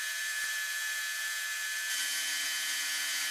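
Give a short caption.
Knee mill's end mill cutting a notch into a metal block, taking pass after pass: a steady high whine.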